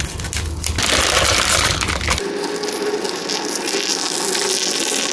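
A plastic seasoning packet crinkling and rustling as powdered soup base is shaken into an instant noodle cup. From about halfway there is a steady pour of hot water from a kettle into the cup.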